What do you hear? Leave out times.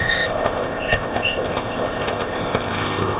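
Garden-railway model train on LGB track, heard from a camera riding on it: a steady motor and wheel running noise with frequent clicks from the track.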